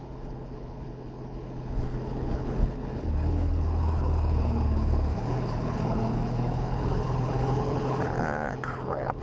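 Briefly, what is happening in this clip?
Suzuki Burgman maxi-scooter engine running while riding.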